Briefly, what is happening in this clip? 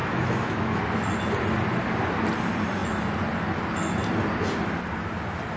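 Steady outdoor road-traffic noise, a continuous rumble and hiss with no single vehicle standing out.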